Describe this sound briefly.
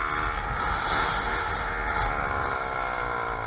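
Motorized bicycle's small engine running while riding, its pitch rising and falling as it speeds up and slows.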